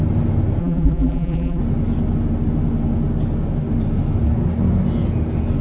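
Volvo D7C six-cylinder diesel of a Volvo B7TL double-decker bus running steadily as the bus moves off slowly, heard from inside the lower deck as a loud, even low hum.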